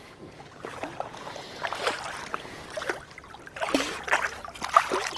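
A small hooked Australian bass splashing at the water's surface as it is landed by hand. The splashes and drips are soft and irregular, busier about four to five seconds in.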